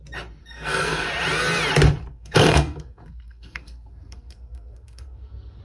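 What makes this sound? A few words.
cordless drill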